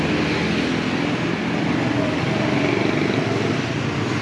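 Steady street traffic noise: motor vehicles running and passing.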